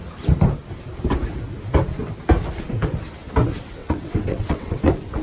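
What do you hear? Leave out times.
Footsteps of several people walking down stone steps and a paved path.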